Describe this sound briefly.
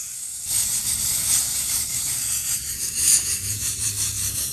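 Pressure canner's weighted gauge rocking on the vent port, letting out steam in loud rapid hissing puffs: the jiggle that signals the canner is at its set pressure.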